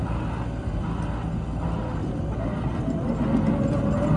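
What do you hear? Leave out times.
A heavy engine running steadily as a low rumble.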